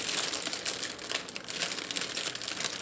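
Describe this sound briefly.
A person chewing a cotton candy grape close to the microphone, a run of small crackles and clicks.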